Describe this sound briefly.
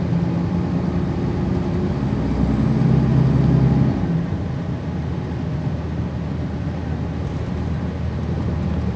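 A transit bus's Cummins ISC diesel engine heard from on board.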